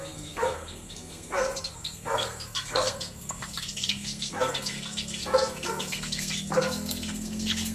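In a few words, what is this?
dog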